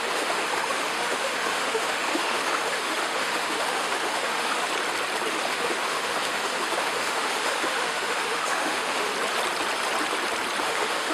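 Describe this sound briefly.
River water running steadily, an even rushing with no break or change in level.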